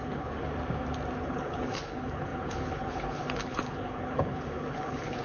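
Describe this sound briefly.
Butter and oil sizzling in a hot cast-iron skillet.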